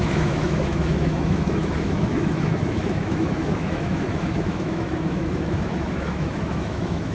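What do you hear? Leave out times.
Motor water taxi's engine running slowly close by, with water sloshing against the hulls and wind on the microphone.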